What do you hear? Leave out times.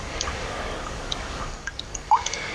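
Telephone ringing.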